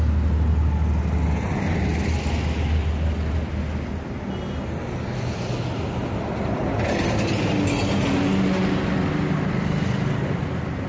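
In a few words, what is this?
road traffic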